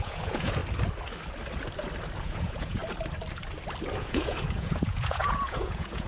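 Water splashing and trickling against the side of a small outrigger boat as a gill net full of bigeye scad is hauled aboard by hand, with scattered small knocks and rustles from the net and fish.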